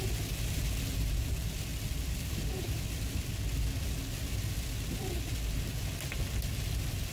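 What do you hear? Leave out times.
Inside a car driving in rain: a steady low rumble of road and engine noise, with the hiss of tyres on wet pavement and rain on the car.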